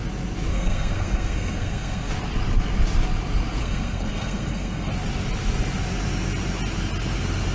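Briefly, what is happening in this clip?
Steady low wind rumble on the microphone.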